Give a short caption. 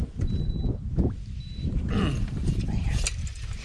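A crappie being landed from a small boat.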